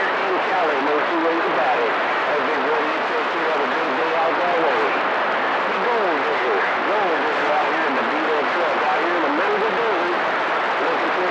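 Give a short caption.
CB radio receiver on channel 28 picking up distant voices through loud static.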